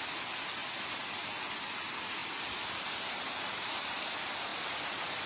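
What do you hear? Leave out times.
Steady, unbroken rushing of water, an even hiss with no pauses or changes.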